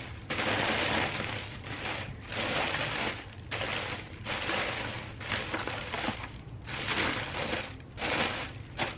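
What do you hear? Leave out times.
Plastic air-pillow packing crinkling and rustling in irregular surges as it is handled and pressed into a plastic storage bin.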